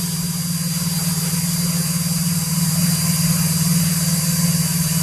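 Steady drone of a light single-engine plane's piston engine and propeller at flying power, heard from inside the cockpit, with an even hiss laid over it.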